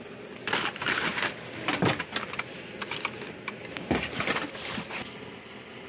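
Plastic blister packs and cardboard backing cards of Hot Wheels cars being handled and shuffled: a run of sharp plastic clicks and crinkles, loudest twice in the middle.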